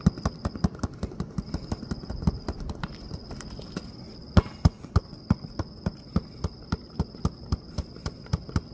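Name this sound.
basketball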